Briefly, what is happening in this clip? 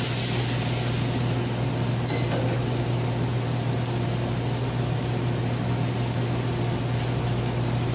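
Steady hum and rush of a commercial kitchen's gas range and ventilation.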